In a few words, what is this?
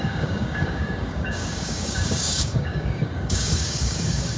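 diesel train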